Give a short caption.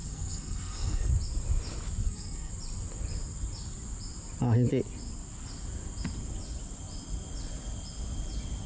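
Insects droning steadily at a high pitch.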